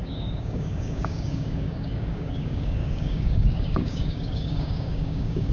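Open-water ambience on a fishing boat: a steady low rumble of wind on the microphone, with faint birds chirping in the background and a couple of light knocks a little past halfway.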